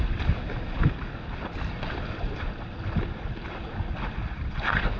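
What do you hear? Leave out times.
Footsteps on a wet, muddy, pebbly shore path, with irregular knocks and scuffs, under steady wind rumbling on the microphone.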